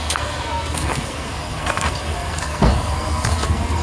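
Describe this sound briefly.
Chevrolet Silverado 2500 HD's 6.0L Vortec gas V8 idling steadily.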